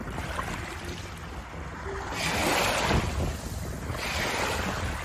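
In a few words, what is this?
waves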